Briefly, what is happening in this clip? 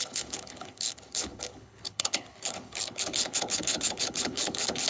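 Hand work on a mini excavator's lever linkage.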